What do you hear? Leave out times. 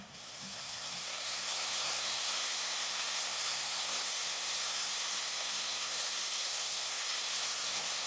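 Narrow-gauge steam locomotive standing and blowing off steam.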